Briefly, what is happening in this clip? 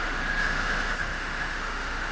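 DAF CF75.310 truck's 310 bhp Euro 5 diesel engine idling steadily: a continuous low hum with a fainter, steady whine above it.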